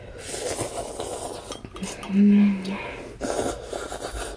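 A person slurping ramen noodles, then a short hummed 'mm' about halfway through, then slurping hot broth from a mug.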